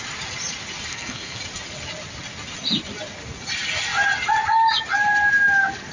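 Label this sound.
rooster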